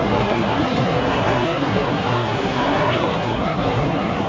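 Steady city street background noise, a low, even rumble of traffic.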